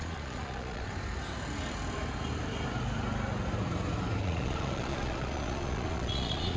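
Street traffic: a steady rumble of vehicle engines and road noise, with a brief high-pitched tone about six seconds in.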